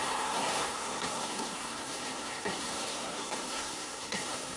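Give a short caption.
Thick soyabean and potato curry sizzling in a pan during a final stir with a wooden spatula.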